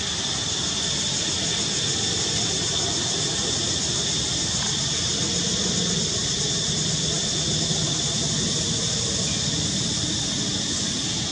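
Steady, high-pitched insect drone that holds level throughout, over a low background rumble.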